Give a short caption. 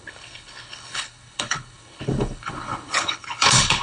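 Clicks and light knocks of a mini PC's cover plate and case lid being handled, set in place and pressed down.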